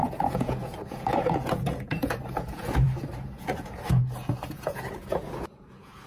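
Handling noise from objects being moved by hand: a string of light clicks, taps and rustles, with two soft thumps about two and a half and three and a half seconds in.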